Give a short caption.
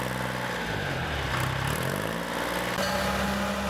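Diesel switcher locomotive engine running at idle, a continuous low rumble.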